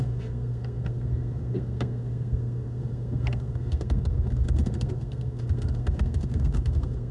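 Typing on a laptop keyboard: irregular key clicks, coming in a quicker run in the second half, over a steady low hum.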